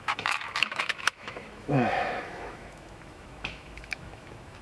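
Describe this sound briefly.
Plastic weekly pill organizer being handled.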